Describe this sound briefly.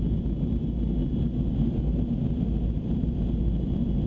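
Steady in-flight cabin noise of a Boeing 737-200 Advanced: a loud, even low rumble of airflow and its Pratt & Whitney JT8D turbofan engines, with thin steady high-pitched whines above it.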